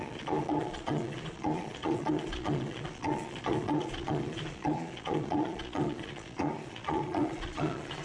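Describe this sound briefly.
Large old air-started stationary engine running smoothly at slow speed.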